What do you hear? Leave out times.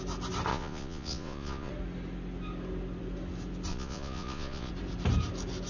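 Kitchen knife sawing through a tomato on a cutting board: faint, scattered clusters of short slicing strokes.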